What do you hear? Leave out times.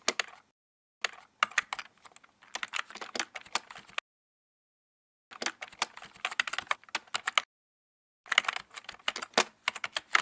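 Computer keyboard typing.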